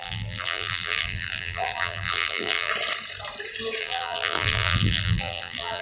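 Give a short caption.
Water running from a tap and splashing as cucumbers are washed by hand in a plastic basin.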